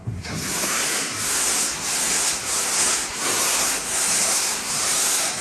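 Hand sanding on a car body's primer and spray filler: sandpaper rubbed in quick back-and-forth strokes, about two a second. It starts about half a second in and cuts off suddenly.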